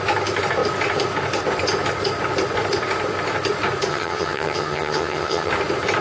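Steady machine hum from an old drill press, with irregular light metal clicks and ticks as a screw in its head is turned back in with a hand bar.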